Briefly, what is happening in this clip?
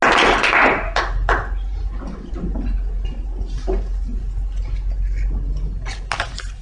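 Handling noise at a lectern: paper sheets rustling with scattered clicks and knocks, over a low steady hum.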